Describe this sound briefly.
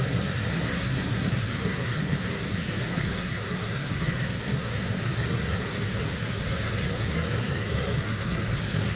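Harsh noise wall: a steady, unbroken mass of dense distorted noise with a deep rumble underneath and hiss on top.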